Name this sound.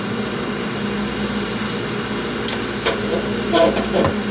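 machine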